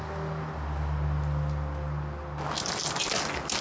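A faint low hum, then from nearly three seconds in a run of irregular crunching clicks.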